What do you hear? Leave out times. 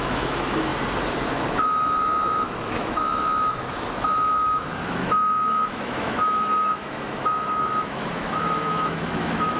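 Cat 972M wheel loader working, its reversing alarm beeping steadily at one pitch.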